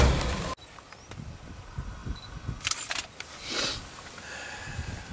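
Camcorder handling noise: a loud rustle and rumble on the microphone for under a second as the camera is swung, which cuts off abruptly. Faint outdoor background follows, with a couple of soft swells of noise.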